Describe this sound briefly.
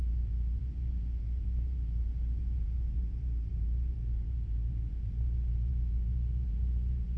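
Cessna 172 piston engine and propeller droning inside the cabin during slow-flight manoeuvres.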